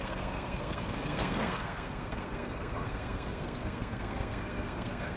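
A vehicle engine idling steadily, a low even hum with no revving.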